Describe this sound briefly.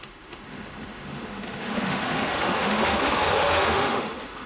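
OO scale Bachmann BR Standard Class 4MT tank locomotive model running past: its small electric motor and gears whirr and its wheels run on the rails, growing louder as it nears and fading as it moves away.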